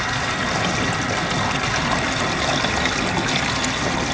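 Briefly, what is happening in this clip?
Gasoline pouring in a steady trickling stream from a plastic gas can's spout through a funnel into a metal boat fuel tank, opening with a light knock.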